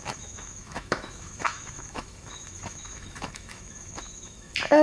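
Close-up eating sounds: chewing and crunching raw vegetables and salad, heard as scattered crisp clicks, over an insect trilling steadily in the background. Near the end a short, loud pitched sound like a voiced 'mm' drops in pitch over about half a second.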